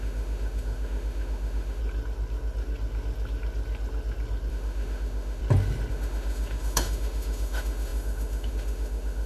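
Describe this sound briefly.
A handful of light metal clinks and taps.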